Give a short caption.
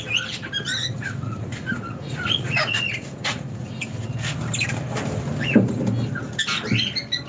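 Lovebirds chattering.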